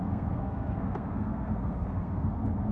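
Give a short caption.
Steady road and engine noise of a car cruising on a highway, heard from inside the cabin.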